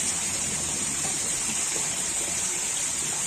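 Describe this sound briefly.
Steady rushing and splashing of water in a biofloc fish tank crowded with rohu fish.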